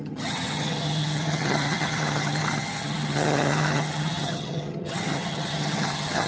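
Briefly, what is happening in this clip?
A power tool running in two bursts.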